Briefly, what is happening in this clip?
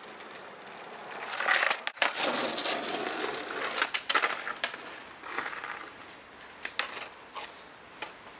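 Skateboard wheels rolling over rough asphalt, broken by sharp clacks of the tail popping and the board landing on ollies and tre flips.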